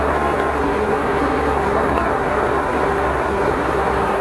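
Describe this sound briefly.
Paramotor engine and propeller running steadily in flight, a continuous drone whose pitch drifts slightly up and down with the throttle.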